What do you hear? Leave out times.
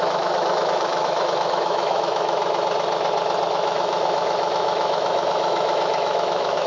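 Tractor engine running steadily.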